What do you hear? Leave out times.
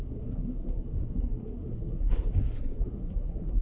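Car driving along a road, heard from inside the cabin: a steady low rumble of engine and tyres with a faint engine hum. Short sharp clicks and rattles break in now and then, about a dozen times at irregular spacing.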